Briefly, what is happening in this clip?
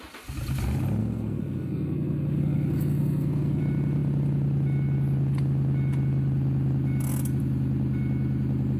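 A 1996 Ford Mustang GT's 4.6-litre V8 being started.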